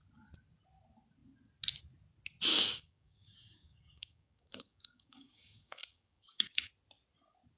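Scattered small clicks and short rustling noises, the loudest a brief burst of rustle a little under three seconds in.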